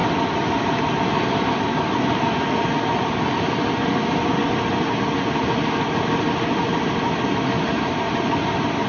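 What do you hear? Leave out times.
A steady machine-like hum: several held tones over a constant hiss, unchanging throughout.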